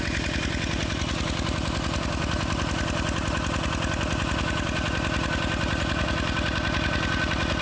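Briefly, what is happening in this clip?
Single-cylinder diesel engine of a walking tractor running steadily with a rapid, even firing beat, driving a water pump that is drawing down a pond.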